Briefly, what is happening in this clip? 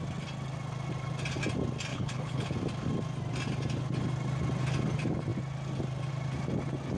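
Small vehicle engine running steadily under way, with rattles and knocks from the body as it travels over a rough gravel road.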